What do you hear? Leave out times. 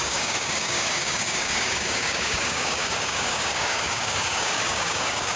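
Steady rush of a waterfall, water pouring and splashing down a tall rock face.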